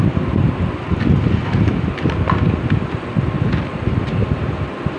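Low, uneven rumble of moving air on the microphone, with a few light clicks and taps as a glass dish and its cardboard box are handled, and one brief clink about two and a half seconds in.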